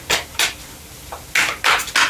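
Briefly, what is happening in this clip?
Tarot cards being shuffled and dealt by hand: faint, soft card flicks and taps in irregular clusters.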